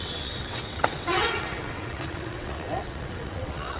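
Badminton racquet striking a shuttlecock once, a single sharp crack about a second in, followed by a short shout from a player. A steady outdoor background hum runs underneath.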